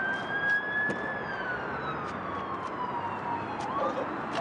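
A siren wailing in one slow sweep, rising in pitch and then falling away over about four seconds, over a steady background rush of traffic noise.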